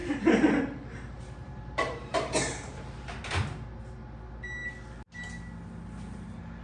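Microwave-grill oven being loaded and started: a few clunks as the dish goes in and the door shuts, two short beeps from the keypad, then the oven starts running in grill mode with a steady low hum.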